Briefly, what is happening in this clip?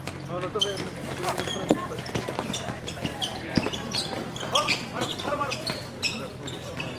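Floorball play: sharp knocks and clacks of plastic sticks, ball and rink boards scattered throughout, over players' shouts and the voices of onlookers.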